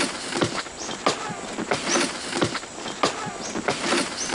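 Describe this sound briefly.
Steady chopping.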